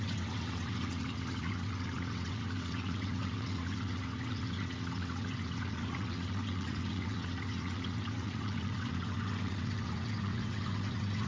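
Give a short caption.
Water trickling and splashing steadily in a shrimp-farm tank, over a steady low electric hum from the tank equipment.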